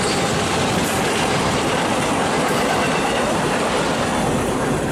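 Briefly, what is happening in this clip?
Loaded freight flatcars rolling steadily past, steel wheels clicking over the rails.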